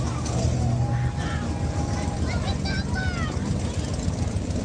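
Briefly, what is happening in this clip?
Classic cars' engines rumbling steadily as they creep past at close range, with a crowd's voices and calls over them.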